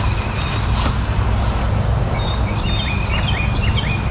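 A songbird sings a quick phrase of short chirped notes about two seconds in, with a few thin high notes from birds scattered around it, over a steady low rumble.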